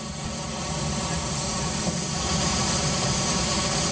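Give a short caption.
Fire hose spraying water onto a car.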